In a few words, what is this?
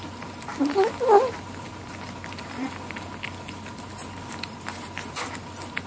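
kitten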